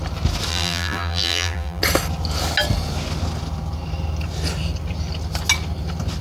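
A person chewing and biting food close to the microphone, with a few sharp wet mouth clicks, over a low steady hum.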